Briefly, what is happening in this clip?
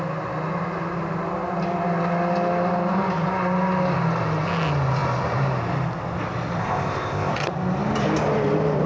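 Race trucks' engines revving hard close by, the pitch climbing and dropping.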